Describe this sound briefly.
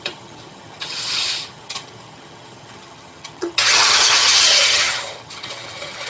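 Handheld electric drill with a 5/16-inch bit boring a hole through a plastic intercooler pipe, run in bursts.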